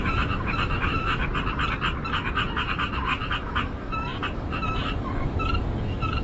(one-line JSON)
{"title": "南迴公路421K, Taimali Township - Traffic and Frog sound", "date": "2018-04-14 06:00:00", "description": "Beside the road, Traffic sound, Frog croak, Sound of the waves\nBinaural recordings, Sony PCM D100+ Soundman OKM II", "latitude": "22.48", "longitude": "120.95", "altitude": "23", "timezone": "Asia/Taipei"}